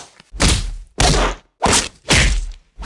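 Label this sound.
thumps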